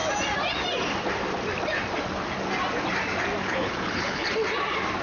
Soundscapes > Nature
A morning recording at Wolseley Nature Reserve, Staffordshire. Zoom H6 Studio, Mono. XY Mics.
human-voices, birds, field-recording, children